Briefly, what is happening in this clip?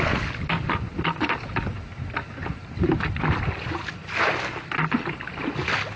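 Irregular splashing and sloshing in shallow muddy water, with sharp slaps and clicks that come and go in clusters.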